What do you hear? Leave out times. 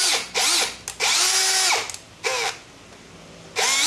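Cordless brushless hammer drill's motor driving an M10 tap into steel in stop-start trigger bursts: a long run whose whine climbs and wavers in pitch, several short blips, a pause.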